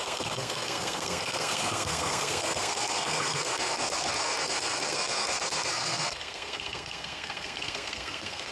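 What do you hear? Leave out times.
Bachmann OO-gauge Class 411 model electric multiple unit running on the layout track, its motor and wheels rattling on the rails with a light clicking. The sound swells as the train passes close by.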